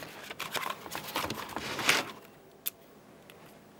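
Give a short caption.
Papers rustling and things being handled at a desk: a bag set down and sheets and files shuffled, in irregular rustles and light knocks.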